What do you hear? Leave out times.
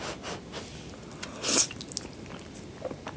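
Close-miked eating of carbonara pasta with chopsticks: quiet chewing, broken by a handful of short, louder mouth sounds as noodles are slurped and bitten.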